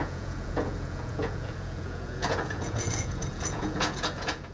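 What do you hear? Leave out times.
Excavator engine running steadily with a low rumble, with several knocks and clanks from its bucket digging in a water-filled drain.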